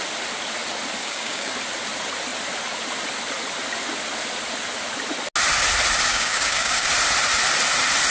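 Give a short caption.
Waimoku Falls, a tall waterfall plunging into a rocky pool: steady rushing, splashing water.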